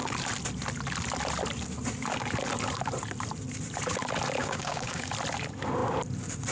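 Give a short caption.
Hands dunking and squeezing a soft sand block in a plastic basin of water: continuous sloshing, dripping and splashing as wet sand crumbles off into the water, with a few short pauses.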